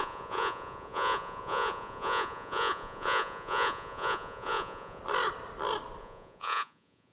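A crow-family bird calling a long, even series of harsh caws, about two a second, which cuts off suddenly about six and a half seconds in.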